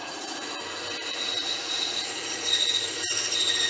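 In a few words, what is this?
bandsaw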